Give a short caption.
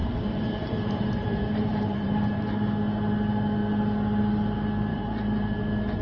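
A steady machine hum holding one pitch throughout, over a low rumble.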